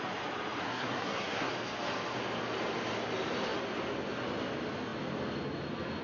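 Jet airliner passing overhead: a loud, steady rush of engine noise that drowns out speech.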